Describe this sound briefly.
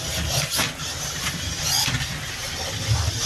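Small electric motor and gears of a Ford F100 rally-raid truck slot car whining as it runs on a sand-coated slot track, with gritty scraping and clatter from the tyres and body on the rough surface.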